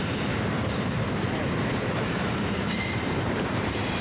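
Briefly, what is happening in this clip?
Double-stack intermodal container train rolling past on well cars, with a steady loud rolling noise. Its wheels squeal in high-pitched tones that come and go throughout.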